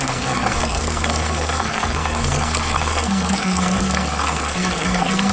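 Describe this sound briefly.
Shallow water trickling steadily over a flat rock ledge and spilling into a pool; a faint, even running and pouring sound.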